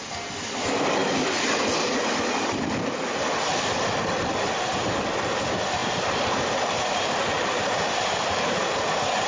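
Electric freight train passing close by, the wagons' wheels clattering over the rail joints. The noise swells about half a second in and then holds loud and steady.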